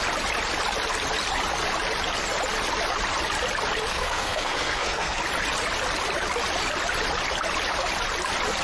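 Stream water running steadily: an even rush flecked with many small splashes and trickles.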